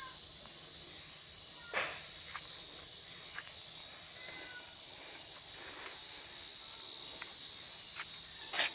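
Steady, high-pitched chorus of night insects, one unbroken tone, with a sharp knock about two seconds in and another near the end, and a few faint short chirps.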